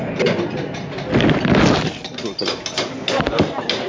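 A rapid mechanical clicking rattle, loudest for about a second near the middle, among scattered sharp clicks and knocks.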